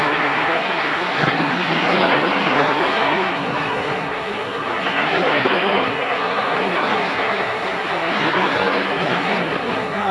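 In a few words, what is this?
ocean waves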